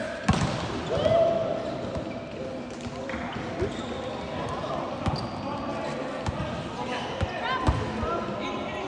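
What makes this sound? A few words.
volleyball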